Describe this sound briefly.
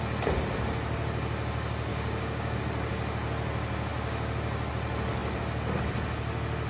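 Mobile car-shell baler's hydraulic power unit running steadily under load while it crushes a scrap car body.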